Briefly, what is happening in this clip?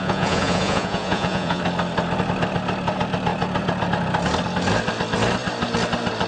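The 50 cc two-stroke single-cylinder engine of a Balkan 50 Mk3 moped, running at idle just after starting, its speed rising and falling a little. This is the moped's first start after a year standing.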